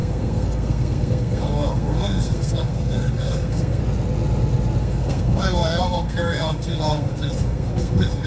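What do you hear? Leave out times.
Short bursts of garbled voices over a CB radio, coming and going several times, over the steady low drone of the truck's engine and road noise in the cab.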